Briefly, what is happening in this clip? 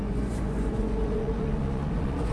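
Car engine and road noise heard from inside the cabin while driving at a steady pace.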